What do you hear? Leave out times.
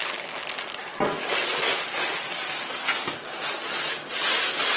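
Clear plastic packaging being handled, rubbing and rustling unevenly.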